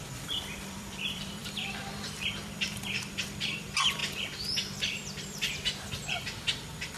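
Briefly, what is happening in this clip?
Domestic geese and ducks calling at a pond: scattered short calls and honks.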